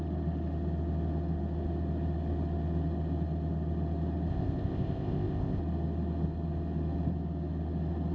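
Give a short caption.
Deutz four-cylinder diesel engine of a 1991 Vermeer 665B stump grinder running steadily at an even speed.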